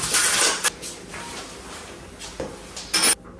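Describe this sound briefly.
Kitchen handling sounds.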